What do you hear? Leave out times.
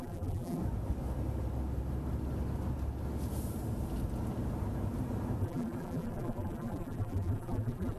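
Car driving along, a steady low engine and road-noise rumble whose pitch shifts a few times.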